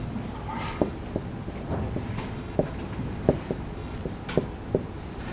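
Marker writing on a whiteboard: faint, short, irregular squeaks and taps of the tip as a line is drawn and words are lettered.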